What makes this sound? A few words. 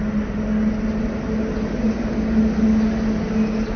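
diesel locomotive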